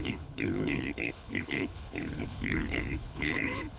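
Pigs grunting in a rapid run of short calls, about two to three a second.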